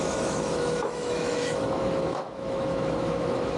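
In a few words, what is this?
thickness planer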